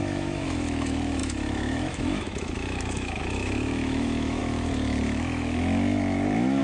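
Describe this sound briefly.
KTM 300 EXC two-stroke dirt bike engine running at low revs, the revs rising and falling with repeated throttle blips.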